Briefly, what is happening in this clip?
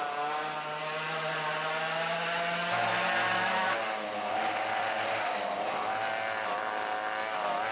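Twin West Bend 820 two-stroke engines of a vintage racing kart running hard on track, the engine pitch climbing and falling repeatedly as the kart accelerates and backs off through the corners.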